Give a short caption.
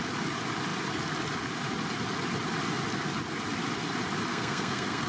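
Shallow water rushing steadily over a paved crossing, a loud, even rushing noise.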